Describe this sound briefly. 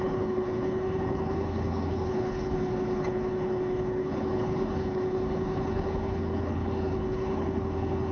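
Caterpillar 305.5E2 mini excavator's diesel engine and hydraulics running under working load as the grading bucket scrapes brush and soil. The sound holds a steady tone.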